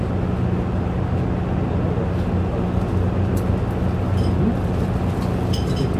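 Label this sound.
mechanical hum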